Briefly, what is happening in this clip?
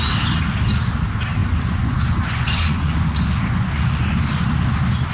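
Open-field ambience: a low rumble with scattered short bird chirps and a thin, steady high tone.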